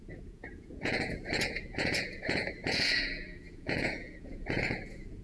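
Several short bursts of airsoft rifle fire, rapid clicking volleys of a fraction of a second each, beginning about half a second in and repeating every half second or so.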